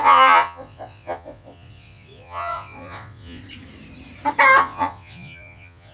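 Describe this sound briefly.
Birds calling.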